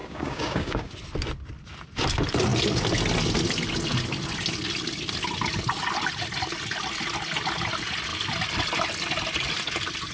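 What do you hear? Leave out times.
Engine coolant draining from a radiator hose into a container.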